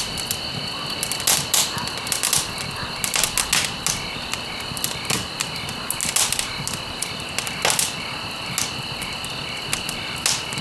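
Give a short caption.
Wood campfire crackling, with sharp irregular pops.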